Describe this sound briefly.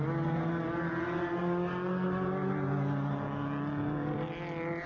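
A race car's engine heard from inside the cabin, revving up through the gears.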